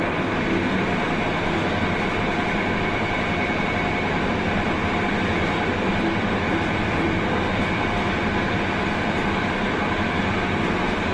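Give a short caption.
A train running steadily at speed, heard from the driver's cab: an even rumble of the train and its wheels on the rails, with a faint steady whine on top.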